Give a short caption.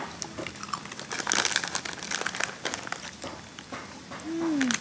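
Plastic snack wrappers crinkling and crackling as they are handled, with many irregular sharp crackles.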